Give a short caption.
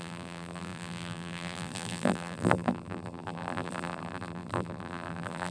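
A netted shrimp trap being hauled by hand over the side of a small outrigger boat: water splashing and dripping from the net, with scattered knocks against the hull, over a steady low hum.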